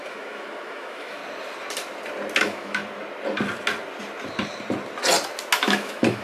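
Plastic clicks and knocks of an external hard drive's enclosure being pried apart and the bare drive being worked out of its housing. Quiet at first, then scattered sharp clicks from about one and a half seconds in, coming thickest near the end.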